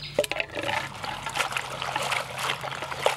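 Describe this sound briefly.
Water poured from a plastic scoop trickling over cabbage leaves and greens in a plastic basin.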